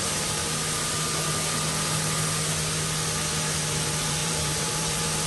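Steady rushing hiss of water running through an open ProfiDrum drum filter on a koi pond system, over a faint, even pump hum.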